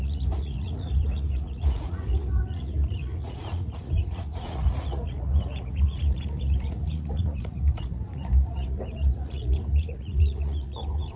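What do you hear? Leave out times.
A crowd of newly hatched Pekin ducklings peeping constantly, many short high calls overlapping, over a steady low rumble.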